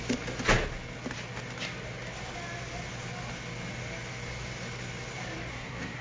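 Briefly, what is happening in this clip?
Steady low machine hum, with a few sharp knocks.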